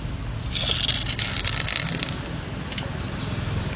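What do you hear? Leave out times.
A motor vehicle's engine passing by off to the side.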